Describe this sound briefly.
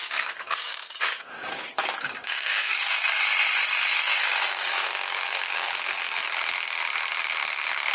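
3D-printed plastic clockwork motor: a few ratchet clicks as it is wound with its key.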